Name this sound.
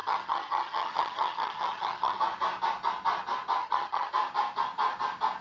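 model locomotive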